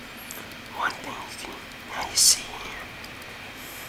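A man's faint whispered mutter of a few syllables, with a sharp hissing 's' sound about two and a half seconds in. The rest is near silence.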